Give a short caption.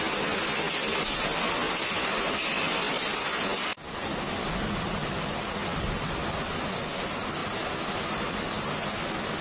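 Heavy downpour of rain and hail, a dense steady hiss of water hitting the road with runoff rushing along a flooded roadside ditch.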